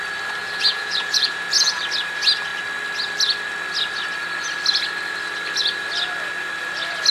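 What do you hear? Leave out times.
Small birds chirping.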